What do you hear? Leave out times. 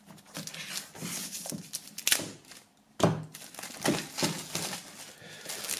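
Clear plastic shrink-wrap being slit with a knife and peeled off a metal tin box, crinkling and crackling in irregular bursts with a few sharp clicks.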